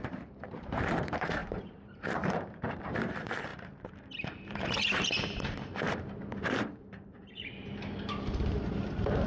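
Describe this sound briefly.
Budgerigars chirping amid scattered short rustles and knocks.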